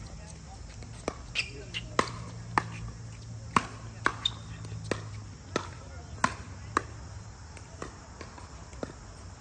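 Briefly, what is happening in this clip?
Pickleball rally: sharp pops of paddles hitting a plastic pickleball and of the ball bouncing on the hard court.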